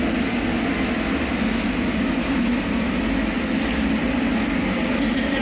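Steady low rumbling background noise that cuts off abruptly near the end.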